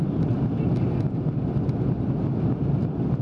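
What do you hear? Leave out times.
Airbus A330-300 cabin noise during the climb after takeoff: the jet engines and the rushing airflow make a steady, deep, unchanging rumble.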